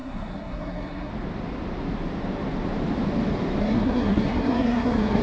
Ascolto il tuo cuore, città. I listen to your heart, city. Several chapters **SCROLL DOWN FOR ALL RECORDINGS** - Afternoon walk with bottles in the garbage bin in the time of COVID19 Soundwalk
"Afternoon walk with bottles in the garbage bin in the time of COVID19" Soundwalk
Chapter XLV of Ascolto il tuo cuore, città. I listen to your heart, city
Monday April 13th 2020. Short walk in San Salvario district in Pasquetta afternoon, including discard of bottles waste, thirty four days after emergency disposition due to the epidemic of COVID19.
Start at 2:36 p.m. end at 3:00 p.m. duration of recording 23'34''
The entire path is associated with a synchronized GPS track recorded in the (kml, gpx, kmz) files downloadable here: